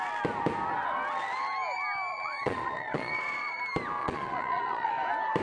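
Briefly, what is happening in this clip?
Fireworks display: about nine sharp bangs of shells bursting overhead, spaced irregularly, over the continuous calls and shouts of a crowd of spectators.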